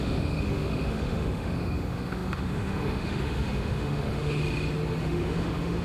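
A motor vehicle's engine running steadily along with road noise.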